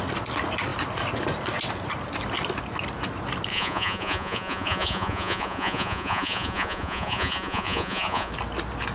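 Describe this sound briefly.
Close-miked eating sounds of two people having mala xiang guo and pork-bone gamjatang.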